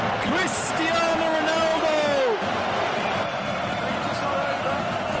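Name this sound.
stadium crowd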